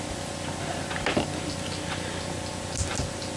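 A few faint clicks of computer keys, with two louder pairs about a second and a half apart, as presentation slides are advanced.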